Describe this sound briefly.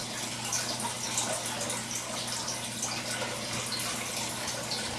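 Water splashing and trickling steadily in a fish tank, as from an aquarium filter's outflow, over a steady low hum.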